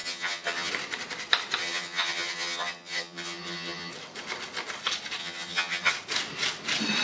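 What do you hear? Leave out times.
Toothbrush bristles scrubbing plastic cordless-drill housing parts with soapy water in a sink.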